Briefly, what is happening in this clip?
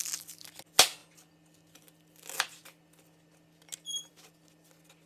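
Dry onion skin crackling and tearing as it is peeled off by hand.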